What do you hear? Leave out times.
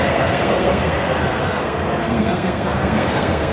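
Indistinct voices and scattered thuds, like a ball bouncing or feet on the court, echoing around an indoor sports hall.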